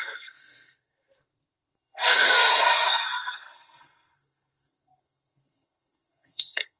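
A woman's slow, deep breaths into a close microphone, two of them: one fading out about half a second in, the next, a sigh-like breath, starting just before two seconds in and trailing off over about two seconds. These are the deep belly breaths of a calming exercise.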